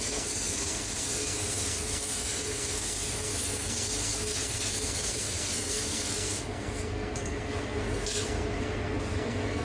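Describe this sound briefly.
Paint spray gun hissing steadily as clear coat is sprayed over fresh base coat.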